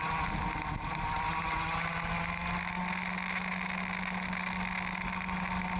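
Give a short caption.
Small two-stroke Baby ROK kart engine buzzing at high revs under the on-board camera.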